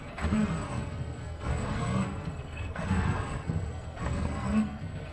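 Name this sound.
robot arm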